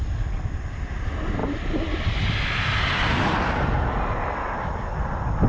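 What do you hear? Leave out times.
A car passing on the highway.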